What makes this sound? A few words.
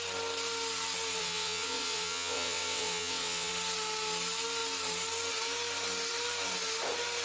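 orbital sander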